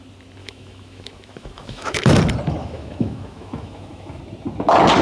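Storm Pitch Black urethane bowling ball landing on the lane with a sudden thud about two seconds in, rolling with a low rumble, then crashing into the pins near the end.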